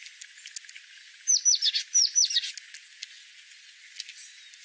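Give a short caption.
A bird calling.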